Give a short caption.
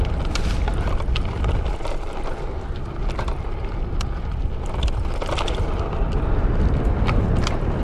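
Wind buffeting the microphone and tyres rolling over a dry dirt trail as a small electric bike is ridden along singletrack, with scattered rattles and knocks as it goes over bumps and gravel.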